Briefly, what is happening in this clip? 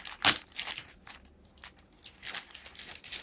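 Clear plastic packaging bag of a toy drawing board crinkling and tearing as the board is unwrapped.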